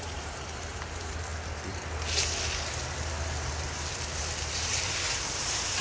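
A metal spatula scrapes leftover cheese and meat bits across a hot Blackstone steel flat-top griddle, with sizzling; the scraping starts about two seconds in and comes and goes. A steady low rumble runs underneath.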